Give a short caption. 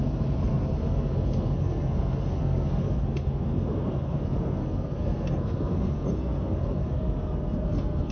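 Cabin noise inside a Scania Citywide LFA articulated city bus on the move.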